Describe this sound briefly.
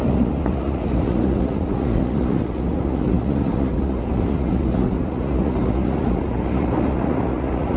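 Subway train running, heard from inside the car: a loud, steady rumble of wheels and running gear.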